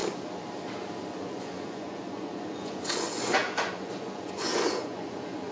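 Three short, hissing slurps of cold buckwheat noodles (mo-mil soba), each about half a second long: one at the start, one about three seconds in and one about four and a half seconds in.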